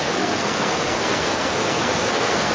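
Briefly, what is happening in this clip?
Steady roar of ocean surf breaking on a beach and around sea stacks below, heard as an even rushing noise.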